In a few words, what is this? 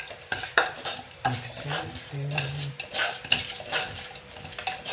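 mortar and pestle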